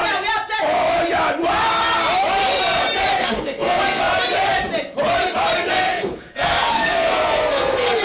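A man and a woman praying aloud at the same time, loud and fervent, with three brief breaks for breath.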